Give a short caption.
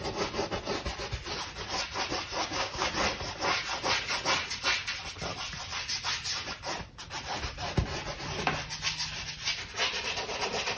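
Paintbrush bristles brushing across stretched canvas in many quick back-and-forth strokes as paint is laid on.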